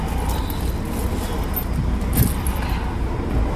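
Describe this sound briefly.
Inside a moving car at low speed: the steady low rumble of engine and tyres, with a few short clicks.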